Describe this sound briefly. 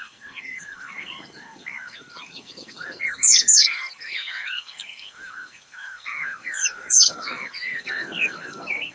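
Wild birds singing.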